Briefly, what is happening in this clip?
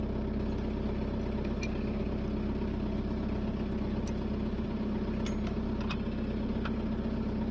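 Kubota tractor's diesel engine idling steadily, with a few short metallic clicks and clanks as the front attachment frame is worked on.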